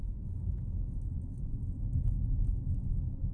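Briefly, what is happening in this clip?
Car engine and tyre noise heard from inside the cabin.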